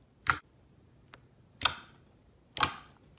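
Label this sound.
slime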